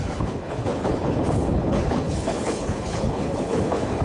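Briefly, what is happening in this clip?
Open trolley car of the Sagano Scenic Railway running on its TR209 bogies: a loud, continuous rumble of wheels on rail with rail-joint clacks.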